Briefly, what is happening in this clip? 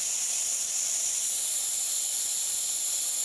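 Dental high-volume evacuator (HVE) suction pulling air through its tip: a loud, steady, high-pitched hiss.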